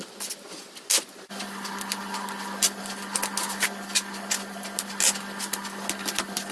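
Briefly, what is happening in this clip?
Plastic Lego bricks clicking as small pieces are pressed together and picked out of a loose pile on a wooden tabletop.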